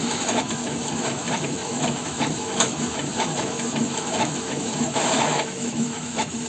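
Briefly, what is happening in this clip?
Canon G3411 and Epson L132 ink-tank inkjet printers running in fast print mode: a steady mechanical hum with a rapid fine clicking of the print mechanism.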